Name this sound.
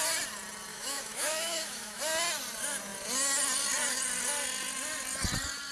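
RC car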